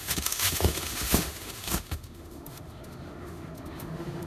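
Cardboard box and rolls of masking paper being rummaged and knocked about: a few knocks and paper rustles in the first two seconds, then only a faint steady hum.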